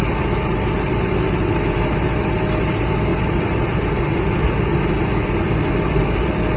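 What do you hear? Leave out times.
Cabin noise of an Airbus A220-100 climbing after take-off: the steady drone of its Pratt & Whitney PW1500G geared turbofans and rushing airflow.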